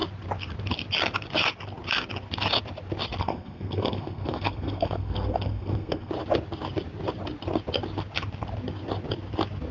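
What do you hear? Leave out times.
Close-miked chewing and crunching of food, with irregular sharp, crisp crunches among steadier chewing, as of raw napa cabbage leaf being bitten and chewed.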